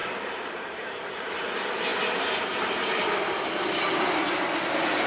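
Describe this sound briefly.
Jet airliner's engines on final approach, growing steadily louder as it nears.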